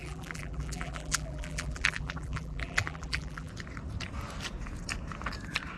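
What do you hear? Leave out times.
A cat eating wet pâté from an aluminium foil tray: quick, irregular chewing and lip-smacking clicks over a low steady background rumble.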